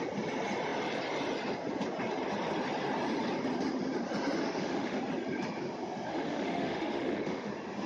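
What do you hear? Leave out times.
TLK express passenger coaches passing close by: a loud, steady rumble of wheels on rail with a clatter of wheelsets over the rail joints.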